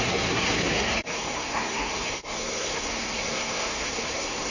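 Bulleid Battle of Britain class light Pacific steam locomotive 34070 Manston hissing steam. The hiss is loud for about a second, breaks off sharply, then goes on as a quieter steady hiss.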